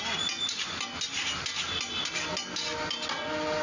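A long flat steel spatula blade chopping egg mixture on a large flat iron griddle (tawa), striking the metal in quick sharp clinks about four times a second. The chopping stops about three and a half seconds in, and a steady hum follows.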